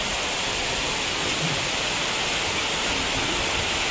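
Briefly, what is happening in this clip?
Heavy rain falling steadily, a dense, even hiss.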